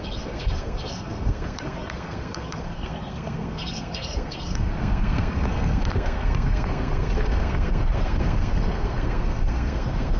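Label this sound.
jet aircraft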